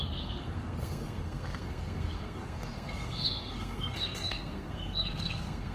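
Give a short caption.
Songbird singing: a few short, high, falling phrases.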